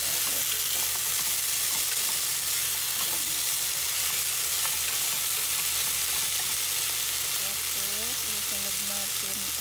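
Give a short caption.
Chicken pieces and carrots sizzling steadily in oil in a nonstick pan as they are stir-fried and turned with wooden chopsticks.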